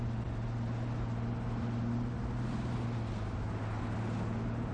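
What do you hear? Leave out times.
Bass boat under way with its outboard motor running at a steady drone, over a loud rush of water and wind.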